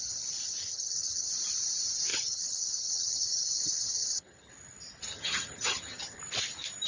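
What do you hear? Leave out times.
Steady high-pitched drone of forest insects.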